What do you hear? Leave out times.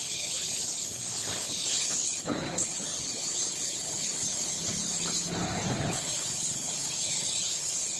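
Steel knife blank cut from an old band saw blade ground against a belt-driven grinding wheel: a steady harsh hiss, broken briefly a few times.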